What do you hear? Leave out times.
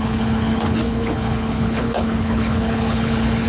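A vehicle engine idling steadily, a low even hum, with a few short sharp ticks over it.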